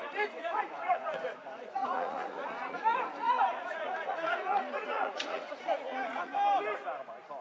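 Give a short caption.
Several people talking over one another, loud and continuous.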